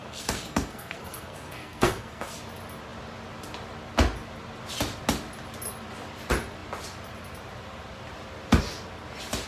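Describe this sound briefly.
Boxing-gloved punches landing on an Everlast heavy bag.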